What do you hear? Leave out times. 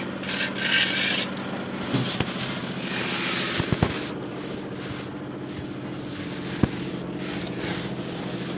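Wet cement plaster being worked on an aerated concrete block wall.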